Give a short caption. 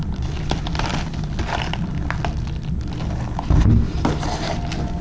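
Plastic shrink wrap on a sealed hobby box of trading cards crinkling as gloved hands handle and unwrap it.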